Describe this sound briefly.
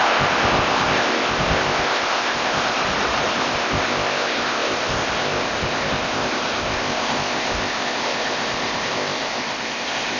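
Small forest stream running over rocks.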